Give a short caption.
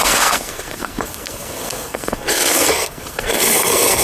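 Ramen noodles slurped with chopsticks straight from the plastic ramen packet.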